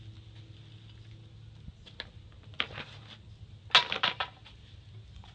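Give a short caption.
A paint roller on an extension pole clattering against its paint tray as it is set down.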